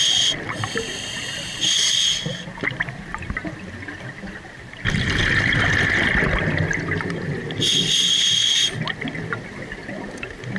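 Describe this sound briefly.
Scuba diver breathing through a regulator underwater.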